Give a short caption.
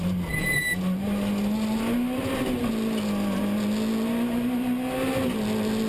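Citroën C2 R2 rally car's 1.6-litre four-cylinder engine, heard from inside the cabin, revving hard and dropping sharply again and again through gear changes and braking at full stage pace. Four brief high squeals cut through it.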